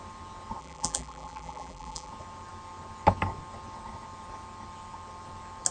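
A few sharp computer mouse clicks: a quick double click about a second in, a single click, a duller knock in the middle, and another double click near the end. Under them runs a faint steady hum.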